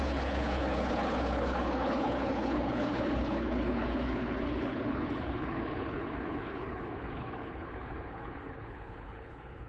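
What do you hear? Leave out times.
Twin-engine propeller aircraft climbing out and passing overhead.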